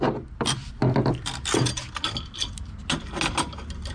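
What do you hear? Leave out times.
Parts of a Sta-Rite Dura-Glas pool pump being taken apart by hand. The metal clamp band is unscrewed and lifted off, and the motor half is pulled from the plastic pump housing, giving irregular sharp clinks, scrapes and hard plastic knocks.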